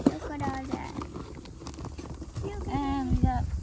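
Short wordless vocal exclamations, with light clicks and knocks from plastic items being handled.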